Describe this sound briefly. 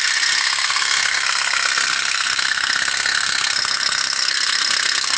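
Candle-heated tin pop-pop boat engine running, a steady fast buzzing putter.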